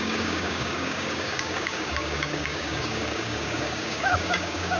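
Steady rush of flowing stream water, with scattered light clicks and a few short chirps near the end.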